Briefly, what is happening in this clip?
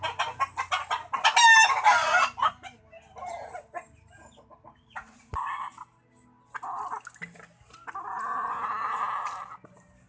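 Domestic chickens clucking and cackling in rapid runs of short calls.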